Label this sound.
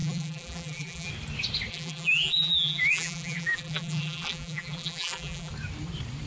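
chirping calls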